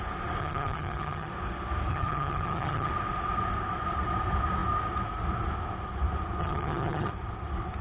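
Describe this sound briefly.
Road traffic on a city street, heard while riding past queued cars and a bus: engines running.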